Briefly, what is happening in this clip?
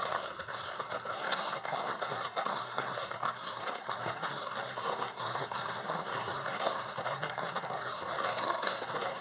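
Electric hand mixer running steadily, its beaters whipping egg whites and sugar in a glass bowl toward stiff, glossy peaks.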